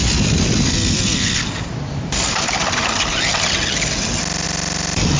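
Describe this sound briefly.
Small 1/18 rock-crawler RC cars' electric motors and plastic gearboxes whining and grinding, the whine wavering up and down in pitch with the throttle.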